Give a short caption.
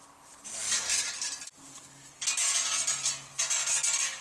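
Metal portable corral panels clanking and rattling as they are handled.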